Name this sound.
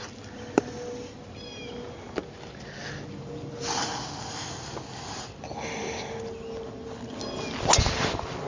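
golf drive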